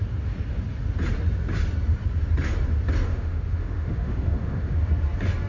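Freight train wagons rolling past with a steady low rumble. The wheels click over rail joints in pairs, three pairs, the two clicks of each pair about half a second apart.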